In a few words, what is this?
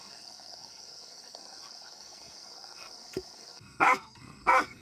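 dog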